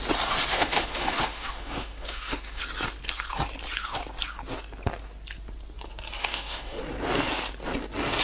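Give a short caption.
Close-miked crunching of soft, snow-like white ice being bitten and chewed, mouthful after mouthful. The crackly crunches come in runs.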